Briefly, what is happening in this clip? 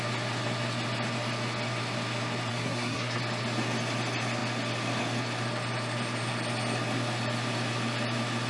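Metal lathe running with a steady hum while the tool rough-turns a taper on an O1 tool steel shaft.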